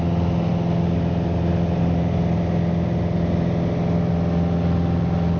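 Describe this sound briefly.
Piper PA-28-161 Warrior's four-cylinder Lycoming engine and propeller droning steadily in flight, heard inside the cockpit.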